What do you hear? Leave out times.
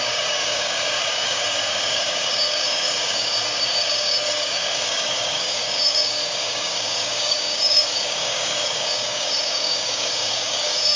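CNC router spindle running with its bit cutting grooves into a board: a steady rushing noise under a high whine that briefly drops out here and there.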